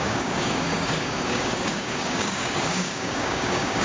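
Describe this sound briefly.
Haas VF-3 CNC vertical mill running under power: a steady mechanical whirring and rumbling with no pauses.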